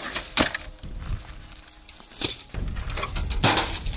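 Scattered clatter of metal and junk being handled and set down, with three separate sharp knocks, the loudest near the end, amid footsteps on dry ground.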